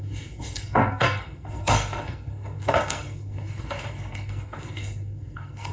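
Kitchenware being handled: a few sharp clinks and knocks, the loudest about two seconds in, over a steady low hum.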